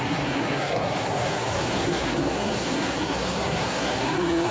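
Dirt-track modified race car engines running hard on the track. The pitch wavers up and down as the cars rev.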